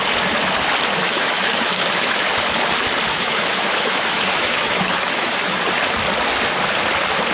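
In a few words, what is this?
stream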